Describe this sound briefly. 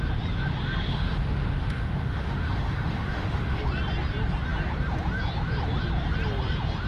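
An emergency-vehicle siren yelping.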